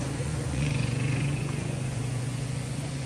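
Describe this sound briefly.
A motor vehicle's engine running close by.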